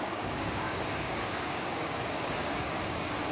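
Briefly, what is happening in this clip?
Heavy rain pouring down, a loud steady rushing hiss, with the voices of a large crowd underneath.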